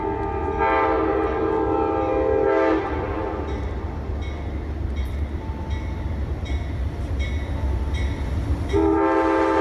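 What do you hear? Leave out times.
Amtrak train 448's diesel locomotive sounds its multi-note air horn.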